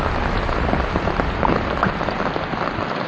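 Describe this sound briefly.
Heavy rain falling on a sheet of standing water: a steady hiss dotted with many small, distinct drop splashes.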